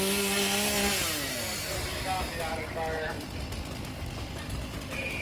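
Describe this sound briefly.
A two-stroke chainsaw running at high revs, cutting a ventilation opening through a burning shingled roof. Its pitch dips several times as the chain bites into the roof.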